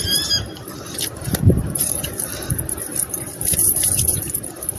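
Rustling and small clicks of a nylon cast net being handled as small fish and weeds are picked out of its mesh, with a few soft bumps, the loudest about one and a half seconds in.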